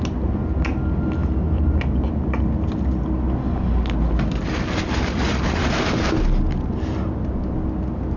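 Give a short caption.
A person chewing a soft sprinkled cookie close to the microphone, with small mouth clicks.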